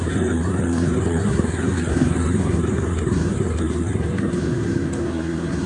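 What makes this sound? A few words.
lawn mower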